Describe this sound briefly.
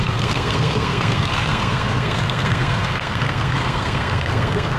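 HO-scale model freight train rolling past close by: a steady rumble of small metal wheels on the rails, with a constant crackle of tiny clicks.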